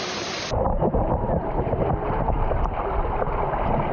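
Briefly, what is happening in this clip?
Waterfall and stream water rushing, a steady even hiss that slowly grows louder.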